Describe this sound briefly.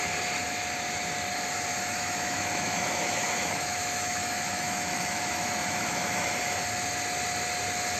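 Electric pressure washer running steadily, its water jet hissing as it sprays onto an air conditioner's condenser coil fins, with one steady tone that holds at constant pitch.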